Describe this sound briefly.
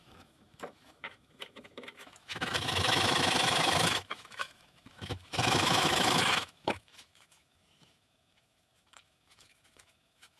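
A fine-toothed hand saw cutting through a wooden dowel.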